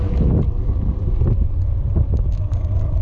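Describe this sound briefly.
Riding noise of an electric mountain bike on a dirt trail: wind buffeting the action camera's microphone, a low rumble from the knobby rear tyre on the dirt, and many short knocks and rattles as the bike goes over bumps.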